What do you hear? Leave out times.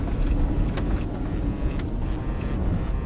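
Steady low rumble of wind and a running vehicle's engine hum, with a few scattered sharp ticks.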